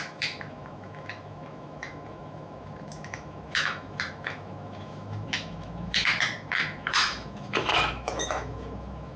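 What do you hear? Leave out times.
Irregular sharp clicks and crinkles of thin aluminium tubing being handled and worked by hand, coming in scattered clusters.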